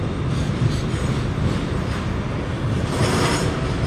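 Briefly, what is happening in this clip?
Long freight train of empty flat wagons rolling past: a steady rumble and clatter of wheels on rail.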